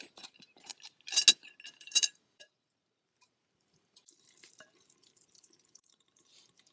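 Metal clicks and clinks of a stovetop pressure cooker's lid being unlocked and lifted off, with two loud ringing metal clanks about one and a half seconds in. Then faint scrapes as the stew in the pot is stirred.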